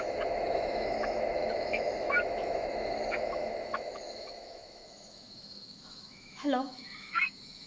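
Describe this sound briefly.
Steady chorus of crickets throughout.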